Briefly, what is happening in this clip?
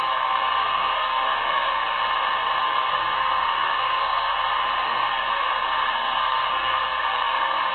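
Steady, even hiss with a few faint steady whining tones in it, with no distinct sounds standing out.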